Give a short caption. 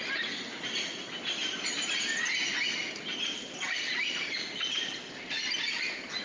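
A dense chorus of tropical rainforest birds calling over one another without a break, many short chirps mixed with squawks and squeals.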